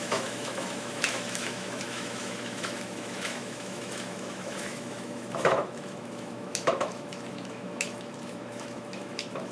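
Ground chicken and creamed spinach sizzling in a nonstick frying pan over medium-low heat, stirred with a silicone spatula. The sizzle is a steady hiss, broken by a few short scrapes and taps of the spatula against the pan.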